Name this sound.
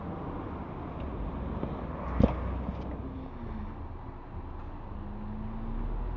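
traffic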